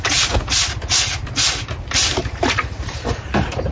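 Trigger spray bottle squirting water in about five quick hissing bursts, then a couple of fainter ones, misting the thick layer of seeds sown on kitchen roll in a microleaf tray.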